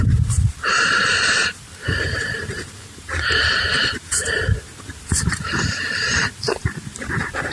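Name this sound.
breathing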